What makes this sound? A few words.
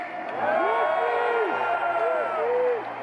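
acoustic guitar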